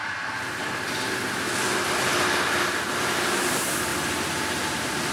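Magic Wand Nexus touch-free car wash running its high-pressure rinse: water jets spraying onto a car, with a steady machine hum underneath, building over the first two seconds and then holding steady.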